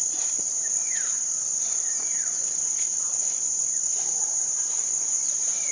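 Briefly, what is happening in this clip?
Steady, loud, high-pitched drone of an insect chorus from the trees, unchanging throughout. A few short falling bird calls sound over it now and then.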